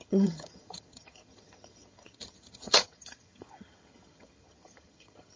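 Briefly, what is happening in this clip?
Instant ramen noodles slurped and chewed close to the microphone.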